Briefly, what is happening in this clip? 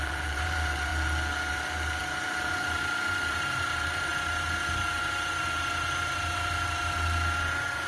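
Corded Modern-brand electric drill converted to run on an 18-volt Makita battery, drilling a 5 mm hole through a metal plate.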